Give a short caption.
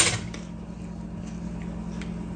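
A plate and a taco being handled.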